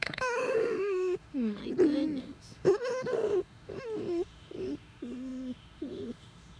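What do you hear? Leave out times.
Red fox whining and chattering in a long run of short, wavering high calls with brief gaps between them as it is stroked.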